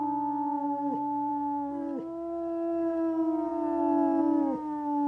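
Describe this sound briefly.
Grey wolves howling in chorus: several long, steady howls overlap and fall slowly in pitch, and each one ends in a quick downward slide.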